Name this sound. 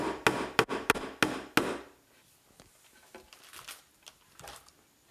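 mallet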